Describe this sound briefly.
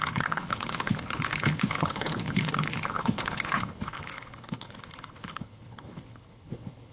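A wheeled metal clothes rack rolled across the floor.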